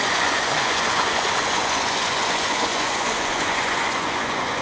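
A river rushing in a steady, even wash of moving water.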